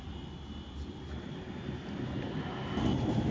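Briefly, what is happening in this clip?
RET tram running past close by on a grass-covered track: rolling rumble from the wheels and rails, with a faint high whine from its electric drive.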